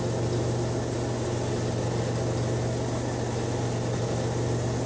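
Steady low hum with an even fan-like hiss: the background of a kitchen with an appliance running, with no distinct events.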